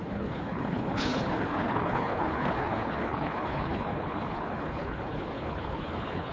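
Jet aircraft engine noise at an airport, a steady rumble. About a second in there is a brief hiss, and after it the noise is slightly louder.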